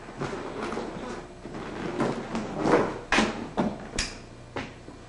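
Irregular knocks and bumps with some rustling, loudest around the middle, with one sharp click just after.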